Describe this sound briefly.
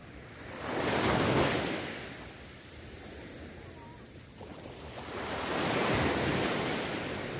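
Small waves breaking and washing up the sand at the water's edge.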